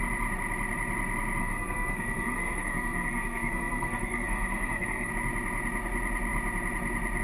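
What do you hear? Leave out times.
Honda CRF1000L Africa Twin's 998 cc parallel-twin engine idling steadily with the bike at a standstill.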